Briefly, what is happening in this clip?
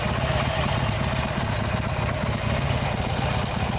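2009 Harley-Davidson Sportster 1200's air-cooled V-twin engine idling steadily, with no change in revs.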